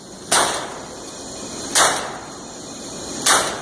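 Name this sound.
shotgun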